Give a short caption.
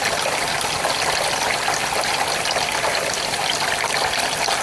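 Kelkay Bunny Bubbling Brook garden water feature running: thin streams of water trickle down its rock tiers and splash into the small pools below, a steady, even trickling.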